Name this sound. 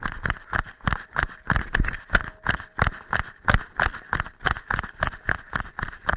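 footsteps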